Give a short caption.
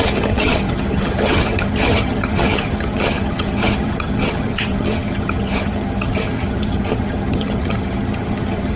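A ridged potato chip being bitten and chewed with the mouth close to the microphone.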